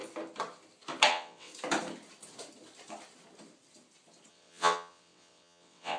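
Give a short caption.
Small plastic balls and plastic cups clattering and knocking in a clear plastic storage bin as ferrets paw and rummage through them. The clicks and knocks are irregular, with a few sharper, louder knocks.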